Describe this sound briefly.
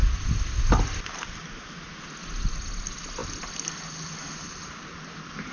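A bicycle pedal being fitted to a crank arm by hand and with a wrench: a few sharp metal clicks and taps, with low rumbling handling noise between them.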